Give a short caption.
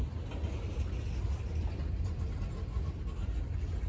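Freight train of tank cars rolling past.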